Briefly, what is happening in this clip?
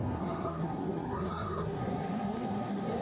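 2013 New Holland L220 skid steer loader's diesel engine running steadily as the machine drives and manoeuvres, its pitch wavering up and down.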